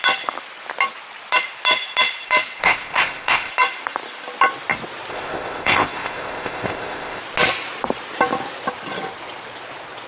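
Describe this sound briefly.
A hand-held stone used as a hammer, forging red-hot steel on a stone anvil.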